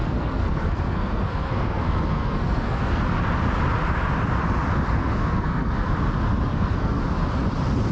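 Steady road noise of a car driving on a motorway: low tyre and engine rumble with wind buffeting the microphone. A hissing band swells briefly in the middle and then settles.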